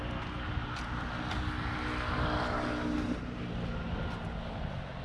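Engine of an aircraft passing overhead, a steady hum that swells to its loudest about halfway through and then fades, with a few light footsteps on pavement.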